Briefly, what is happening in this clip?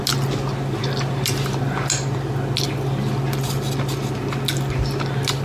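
A person chewing a mouthful of taco, with scattered short crunches from the taco shell.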